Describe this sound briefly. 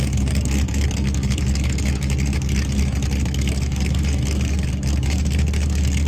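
Shelby Cobra-style roadster's V8 idling close by, with a steady low exhaust rumble.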